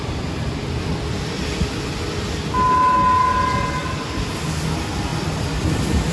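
Passenger carriages rolling slowly past with a low rumble as the train departs. About two and a half seconds in, the HXD1D electric locomotive's horn sounds once for about a second and a half, the loudest sound.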